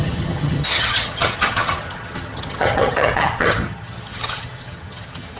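Handling noise: a quick run of sharp crinkles and clicks from something small worked in the hands, thickest about two to three and a half seconds in, then fading to a steady low room hum.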